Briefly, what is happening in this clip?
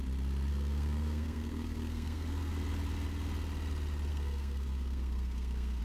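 1964 Volkswagen Type 2 microbus's air-cooled flat-four engine pulling uphill, with road and wind noise.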